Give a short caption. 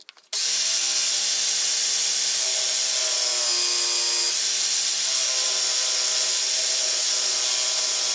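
Electric drill clamped horizontally as a disc sander, its sanding disc grinding the curved edge of a wooden piece.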